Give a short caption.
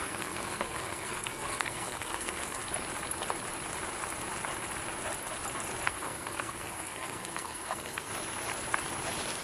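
Wheels of a dog-drawn rig rolling over a gravel trail: a steady crackling patter with scattered small clicks throughout.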